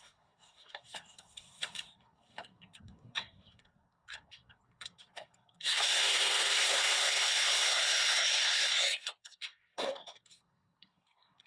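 Cordless drill driving a self-drilling tek screw through aluminum wire channel. It runs steadily with a high whine for about three seconds, starting about five and a half seconds in. Light clicks and handling knocks come before and after.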